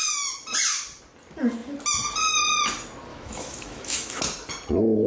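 Squeaky rubber chicken toy squeezed by a dog: two long, high squeaks, the first falling in pitch and the second held steady. Near the end there is a low, drawn-out moaning voice.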